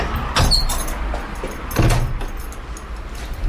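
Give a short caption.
Keys and shop doors being worked while the shop is locked up: scattered clicks and clanks over a steady low rumble of handling noise on a body-worn camera.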